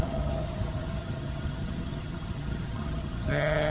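A pause in a man's speech, with only a steady low hum. Then the man's voice starts again loudly about three and a half seconds in.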